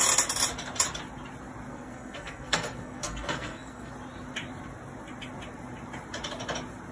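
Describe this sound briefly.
Close-up handling noise: soft rustles and scattered small clicks from fingers moving in a sleeping cat's fur and on the phone.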